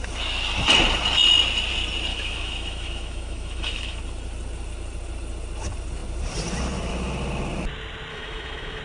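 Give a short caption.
Vehicle engine and road noise as picked up by a dashcam: a steady low rumble.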